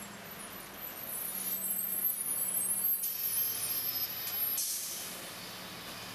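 Night street traffic with a heavy vehicle's engine running steadily. A thin high whine is followed, a little after four and a half seconds in, by a short hiss of air brakes.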